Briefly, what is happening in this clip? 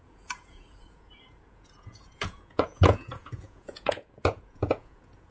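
Handling noise from a desktop condenser microphone, its metal tripod stand and USB cable being moved about on a wooden desk: irregular sharp clicks, taps and small knocks.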